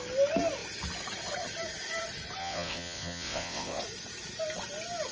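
Tap water running steadily into a stainless-steel sink and a plastic basin while a small dog is rinsed, with a few short wavering pitched sounds over it.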